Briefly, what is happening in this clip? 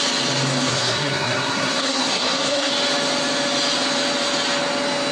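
Hydraulic vertical mixer running empty, its agitator turning in the steel tank: a steady mechanical whine and hum.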